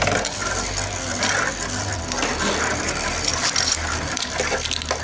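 A Beyblade spinning top spinning on a plastic stadium floor, while a ripcord is fed into a launcher with ratcheting clicks scattered throughout.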